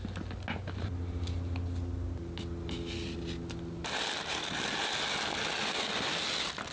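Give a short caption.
Glossy plastic pouch crinkling and rustling in the hands while its rope strap is threaded through, with scattered small clicks.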